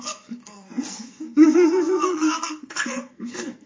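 Baby laughing hard in bursts of quick, pulsing chuckles, with breathy gasps for air in between.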